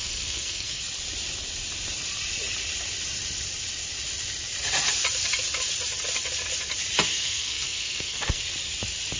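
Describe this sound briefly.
Diced beef sizzling as it sears in a hot double-sided pan on a wood-burning stove top.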